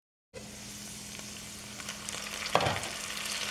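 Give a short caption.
Potato pieces sizzling as they fry in coconut oil in a skillet, being turned with a metal spatula.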